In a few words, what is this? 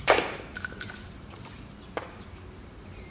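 impact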